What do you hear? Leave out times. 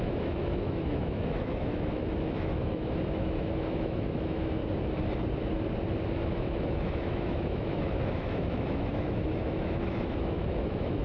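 Yamaha Apex snowmobile's 1000 cc four-stroke engine running at trail speed, its pitch dipping and climbing back several times as the throttle is eased and opened again. Heavy wind rush on the microphone runs under it.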